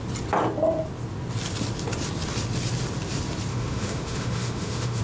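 Paper tissue rustling and scrunching as a small camera rangefinder bush is rubbed clean of old grease between the fingers: a fast, scratchy rubbing that starts about one and a half seconds in, after a single click.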